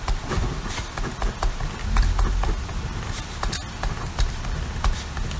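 Pen writing on a grid-paper pad: faint, irregular scratching and small ticks of the pen tip on the paper.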